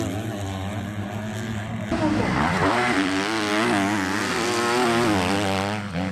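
Several 250cc four-stroke motocross bikes racing past, their engines revving up and down hard as the riders accelerate and jump. The mix of engines changes abruptly about two seconds in.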